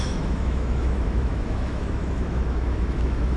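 A steady low rumble with a faint hiss above it, unbroken and without distinct events.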